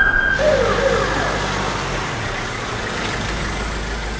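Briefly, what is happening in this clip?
A police van's siren gives one short rising whoop and cuts off.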